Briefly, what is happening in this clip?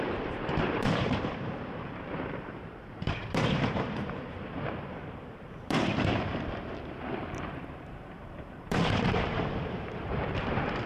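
Aerial firework display: rapid bangs and crackling from shells bursting in the sky, coming in clusters with short lulls between.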